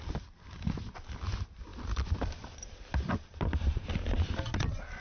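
Spade digging into dry soil: an uneven run of thuds and scrapes as the blade is pushed in and earth is levered out, with a few sharp clicks in the second half.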